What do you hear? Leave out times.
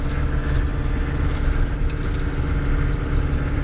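Camper van's engine running steadily while driving along a country road, heard from inside the cab.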